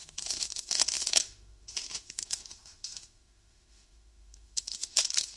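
Foil wrapper of a 2021 Topps Opening Day baseball card pack crinkling as it is torn open, with the cards rustling as they are slid out. It comes in three short crackly spells, with a quiet gap a little past the middle.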